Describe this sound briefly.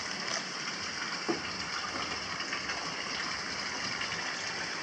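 Steady splashing rush of running water: hot-spring water pouring from a spout into a wooden open-air bath.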